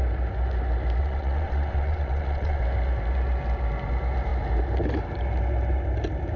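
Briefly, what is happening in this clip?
Underwater noise around a camera being towed behind a boat: a steady low rumble of water rushing past the housing, over the steady hum of the towing boat's engine and propeller, with scattered faint clicks.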